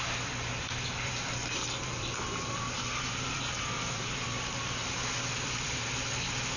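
Juice being sucked by mouth from a star apple squeezed in the hand: two short slurps a little after a second in, with a sharp click about half a second in. Beneath it all, a steady low hum and hiss.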